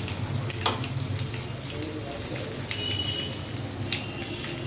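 Hot oil sizzling and crackling in a frying pan as pieces of stuffed semolina rolls are laid into oil tempered with mustard, cumin and sesame seeds, with one sharper crack about half a second in.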